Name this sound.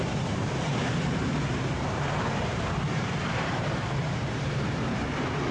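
aircraft engine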